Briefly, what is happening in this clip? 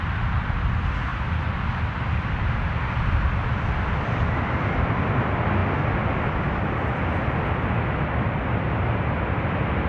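Jet engines of a DC-10-family trijet freighter running at high power as it rolls down a wet, spray-covered runway.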